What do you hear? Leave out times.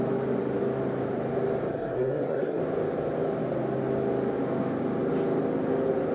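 Walk-in freezer's ceiling evaporator fan unit running with a steady hum and whoosh.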